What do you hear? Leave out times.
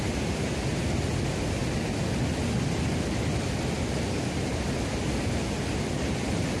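A steady, even rushing noise that does not change, with no distinct knocks or other events standing out.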